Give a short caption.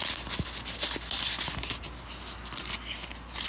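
Sheets of lined paper rustling and crinkling as they are handled and leafed through in a folder, in short irregular flurries.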